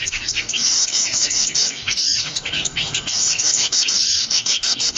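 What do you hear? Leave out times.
Bird-lure recording of small songbirds: a loud, nonstop chatter of high-pitched rapid chirps and trills from many small birds, played to draw small birds in.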